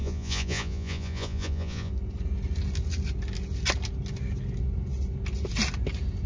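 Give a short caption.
Steady low hum of a car, heard from inside the cabin, with scattered small clicks and taps at irregular moments.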